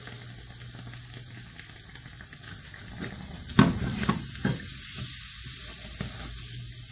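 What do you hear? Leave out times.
Besan-battered chicken bread pakora deep-frying in hot oil, a faint steady sizzle. A few light clicks and taps of a metal slotted spoon against the pan and the pakora break in now and then.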